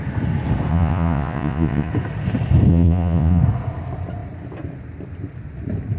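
Gusty wind buffeting the microphone: a loud, uneven low rumble that swells and fades, strongest about three seconds in.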